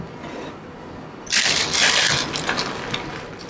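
Clear plastic bag crinkling as it is handled, starting about one and a half seconds in, dying down, then crinkling again near the end.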